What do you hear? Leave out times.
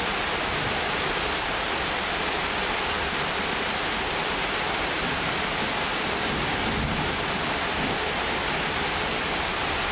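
Torrential, wind-driven rain pouring down in a steady loud rush.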